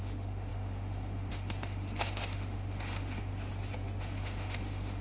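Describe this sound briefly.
Soft white packing wrap rustling and crinkling as hands pull it off a plastic dome camera, with scattered light clicks of handled packaging.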